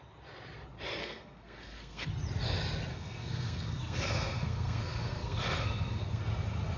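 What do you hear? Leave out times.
A cyclist's heavy breathing while pedalling uphill.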